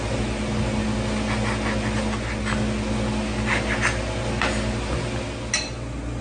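A chef's knife cuts soft bread into cubes on a bamboo cutting board, with a few soft knocks of the blade on the board, then a sharper clack near the end as the knife is set down. A steady low hum runs underneath.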